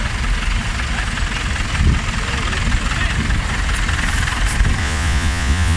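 Vintage Bolinder-Munktell BM 470 tractor engine running as the tractor pulls slowly past close by: a steady low rumble.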